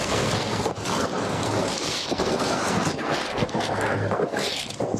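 Water rushing over a partly frozen waterfall, heard as a loud, steady rushing noise with small irregular rises and dips.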